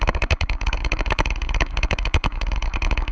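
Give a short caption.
Wind rushing over the microphone of a camera carried on a mountain bike, a steady low rumble, with tyres crunching over a gravel road and the bike rattling in frequent short clicks.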